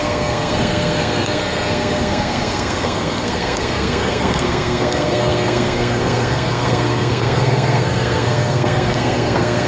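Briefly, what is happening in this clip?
A steady electrical hum and buzz.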